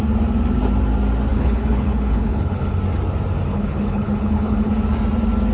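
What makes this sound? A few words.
bus engine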